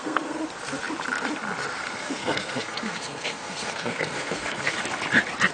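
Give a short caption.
Shetland sheepdog puppies and adult dogs at play: scattered small yips and whimpers.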